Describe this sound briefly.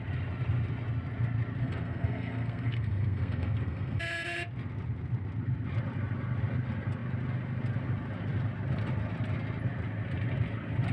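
CNG auto-rickshaw's small engine running steadily as it drives along.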